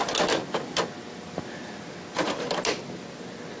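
Light plastic clicks from the front panel of an Acer Aspire easyStore home server being handled and opened: a few quick clicks in the first second, then one sharp click about three seconds in.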